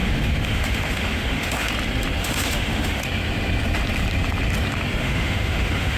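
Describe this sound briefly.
A 2020 Jeep Wrangler Sport S idling steadily, with scattered crunching footsteps in wet slush and snow.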